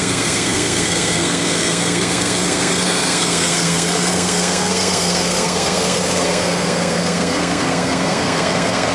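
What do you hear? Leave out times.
Case IH WD2303 self-propelled windrower running at mowing speed, its engine and cutting header making a loud, steady drone with a couple of steady hums as it approaches and passes close.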